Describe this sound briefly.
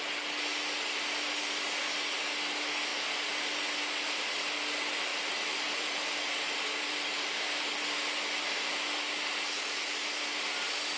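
Industrial beam saw running, with a bottom-mounted sawing unit that has an 11 kW motor and a scoring blade. It makes a steady, loud machine noise with a steady hum underneath, and no breaks.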